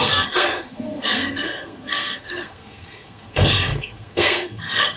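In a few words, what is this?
breathing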